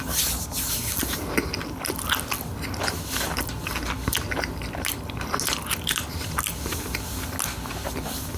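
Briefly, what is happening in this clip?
Close-miked chewing of crunchy food: irregular crunches and wet mouth clicks.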